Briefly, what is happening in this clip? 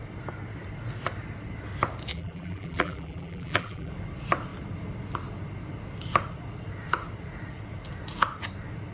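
Kitchen knife chopping a cucumber on a plastic cutting board.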